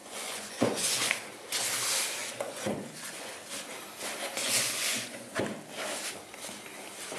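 Silicone spatula stirring soft scone dough in a plastic mixing bowl: repeated scraping swishes, with a few sharp knocks of the spatula against the bowl.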